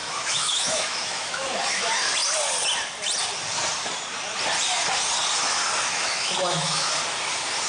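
Several electric 4WD radio-controlled buggies racing on an indoor dirt track. Their high motor whines rise and fall with throttle over a steady hiss of tyres on dirt.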